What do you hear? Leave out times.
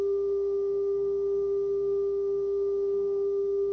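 Steady television test-pattern tone, one unwavering pitch with faint overtones.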